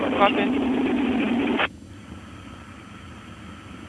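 Open radio channel from the launch communications loop: the tail of a voice transmission, then channel hiss that cuts off suddenly about two seconds in, as when the transmitter is released, leaving a faint low rumble and a thin steady tone.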